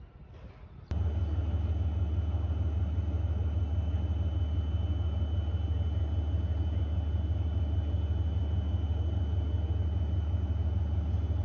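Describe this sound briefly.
JR Freight DF200 diesel-electric locomotive's engine running with a loud, steady, deep rumble.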